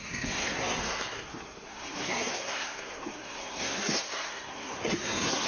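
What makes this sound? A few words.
waves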